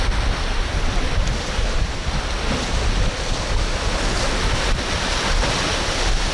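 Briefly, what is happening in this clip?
Wind rumbling on the microphone over breaking surf and sea chop.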